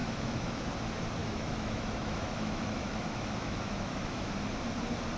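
Iguazu Falls: the steady, loud rush of many cascades of falling water.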